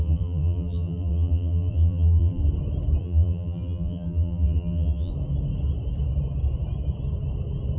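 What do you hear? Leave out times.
Evening outdoor ambience: a steady high-pitched chorus of rapid pulsing calls over a continuous low rumble, with scattered short bird chirps.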